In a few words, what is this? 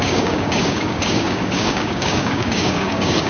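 bag making machine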